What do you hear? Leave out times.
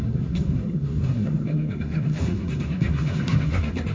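American bully dog panting in a quick, even rhythm, over a steady low hum.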